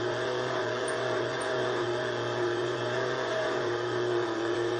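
Hand-cranked insulation tester (megger) generator being turned steadily, giving a steady whine of a few tones that sag slightly in pitch near the end as the cranking slows a little.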